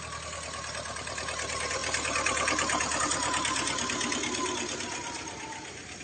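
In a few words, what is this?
vehicle engine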